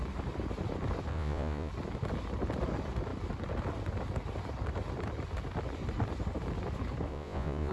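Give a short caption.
Indian express passenger train running, heard from an open coach doorway: wheels rolling and clattering over the rail joints with a heavy steady rumble.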